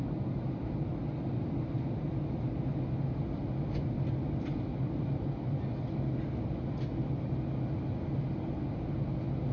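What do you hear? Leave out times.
Steady low drone of an airliner in flight, heard inside the passenger cabin: engine and airflow noise.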